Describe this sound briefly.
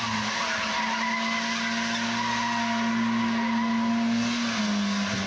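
A rally car's engine driven hard through a slalom, its pitch repeatedly dropping and climbing again as the driver lifts, brakes and accelerates between gates. Its tyres squeal on the asphalt through the turns.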